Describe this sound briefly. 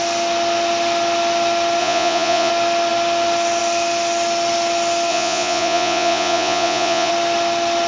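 Grizzly narrow-belt sander running with a steady motor hum while a vintage Wüsthof knife blade is ground on the belt.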